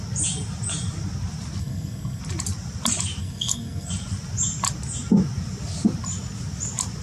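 Baby macaque giving short, high-pitched squeaks, many of them scattered through, among sharp clicks and over a steady low rumble. A single dull thump about five seconds in is the loudest sound.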